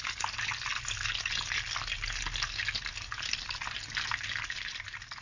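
Battered prawn skewers deep-frying in plenty of hot sunflower oil: a steady, dense sizzle with fine crackles.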